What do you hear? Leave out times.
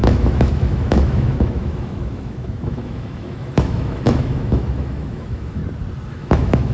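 Aerial firework shells bursting.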